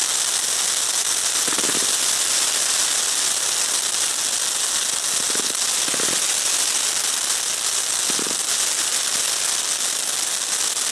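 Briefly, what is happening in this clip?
Fireworks display: dense, continuous hissing and crackling from ground fountains and rising comets.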